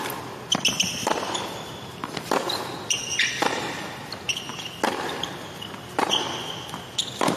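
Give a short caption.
Tennis rally on a hard court.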